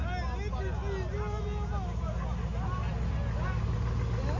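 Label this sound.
truck engine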